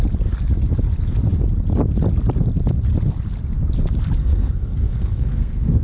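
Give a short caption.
Wind buffeting the microphone of a bow-mounted camera on a surfski. Under it come the repeated splashes of a wing paddle's strokes and water rushing along the hull.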